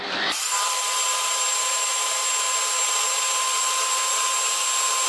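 Electric blender motor starting up and reaching full speed within about a second, then running steadily with a high whine as it blends a liquid cream mixture in its glass jug.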